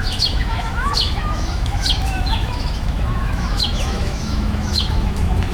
Poznan, Lazarz district, Wilsons Park, kids playing
kids playing and singing on a patch of grass
18 July 2010, ~11:00